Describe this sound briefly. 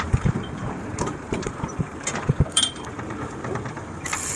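Fishing reel clicking in short irregular runs as it is cranked against a hooked king salmon, with a steady hiss of wind and water throughout.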